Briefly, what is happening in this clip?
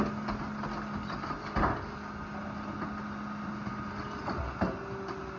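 Rear-loader garbage truck with a Loadmaster body, engine idling steadily.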